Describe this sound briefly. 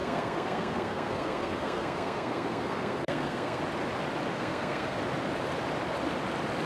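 River rapids rushing over rocks: a steady, loud flow of water.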